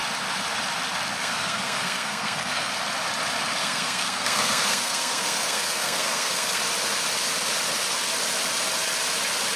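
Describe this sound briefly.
Claas Lexion 770 combine harvester working in grain maize: a steady, dense machine noise of engine and threshing.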